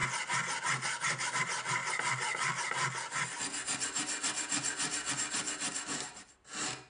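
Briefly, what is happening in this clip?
Steel wire brush scrubbing rust off an old iron pocket-knife blade on a wooden board.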